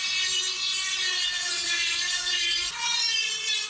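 Handheld electric power tool running at speed and working against metal, its whine dipping and shifting in pitch as it bears down, with a brief change about three seconds in.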